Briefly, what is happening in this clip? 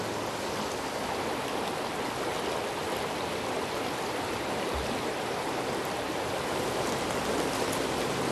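Shallow creek water running steadily over stones, heard close to the water.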